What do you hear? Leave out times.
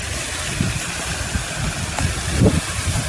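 Wind rumbling on a handheld phone's microphone outdoors, uneven and low.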